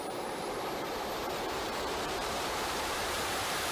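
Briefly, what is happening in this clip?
Small turbojet engine spooling up.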